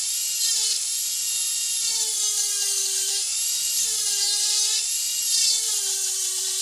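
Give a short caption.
Dremel 4000 rotary tool with a silver tapered carbide burr cutting into soft wood.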